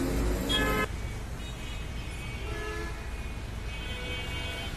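Street traffic rumbling steadily, with a short, loud vehicle horn toot just before a second in and a few fainter horn toots after it.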